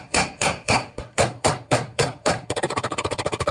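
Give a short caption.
Small hammer tapping on brass buckle-pin parts clamped in a bench vise.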